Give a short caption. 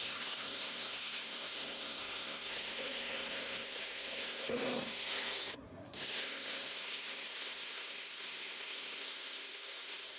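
Small air-fed plasma cutter cutting through a car body's sheet steel, a steady hissing rush.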